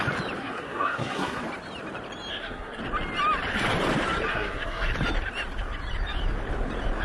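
A flock of gulls calling, many short squawks overlapping at different pitches, over a steady rush of wind and surf; a low rumble of wind on the microphone builds near the end.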